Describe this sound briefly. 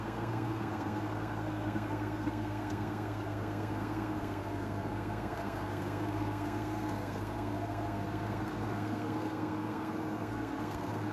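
Sonalika 75 HP tractor's diesel engine running steadily under load while it drives a 4-foot rotavator through the soil.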